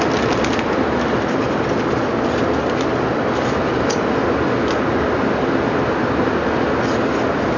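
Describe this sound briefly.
Steady rushing fan noise of a laminar flow hood blowing through its HEPA filter.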